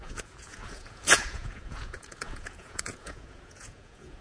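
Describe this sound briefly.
Footsteps crunching on a dirt and gravel track at a walking pace.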